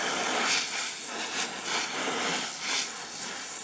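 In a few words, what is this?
welding torch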